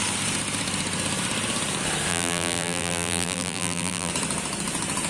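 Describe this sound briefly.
Motorcycle engine running steadily at riding speed, mixed with wind noise from moving along.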